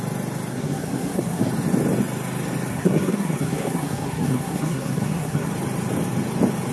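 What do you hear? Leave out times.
Engine and road noise of a vehicle driving along, with wind gusting on the microphone.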